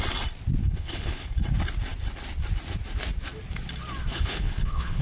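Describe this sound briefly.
Metal ladle scraping and raking through ash and charcoal embers in a stone hearth, with irregular scrapes and small clinks, as it digs for leaf-wrapped fish roasted in the embers.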